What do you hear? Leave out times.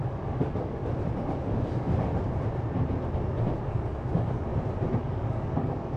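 Interior running noise of a Sotetsu 12000 series electric train at speed: a steady rumble of wheels on rail with scattered clacks over rail joints.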